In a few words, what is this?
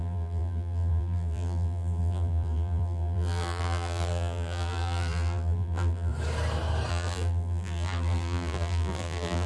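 pen on cardboard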